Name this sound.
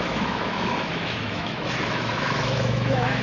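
vehicle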